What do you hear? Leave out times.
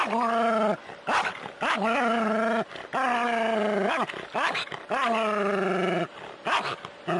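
A dog crying out in a string of long, wavering yelps, about seven in a row with short breaks between.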